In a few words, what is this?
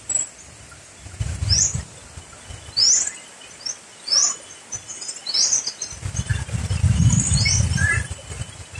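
bird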